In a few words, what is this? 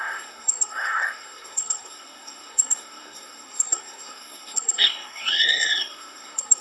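grey-faced buzzard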